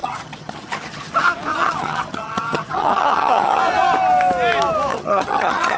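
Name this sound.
baseball bat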